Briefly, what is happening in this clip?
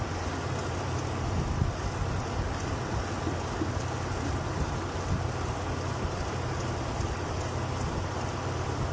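Steady rushing wind noise on an open prairie near a tornado.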